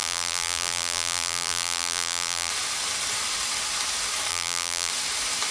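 Frozen lamb chops sizzling steadily between the closed plates of a Tefal Optigrill Elite contact grill as they defrost and cook.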